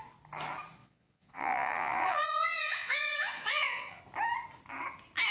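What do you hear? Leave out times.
A French bulldog puppy whining and whimpering in a string of short, high calls that bend up and down.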